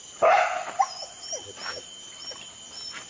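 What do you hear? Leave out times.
Hunting dogs giving tongue as they find a wild boar: scattered high yelps and barks.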